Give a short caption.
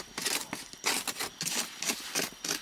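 Burning sticks in an open wood fire being poked and shifted with a stick: irregular wooden knocks and scrapes mixed with the fire's crackling.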